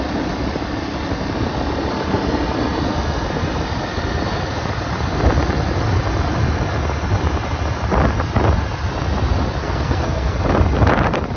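Motorcycle running at riding speed with road noise, and wind buffeting the microphone in gusts from about halfway through, strongest near the end.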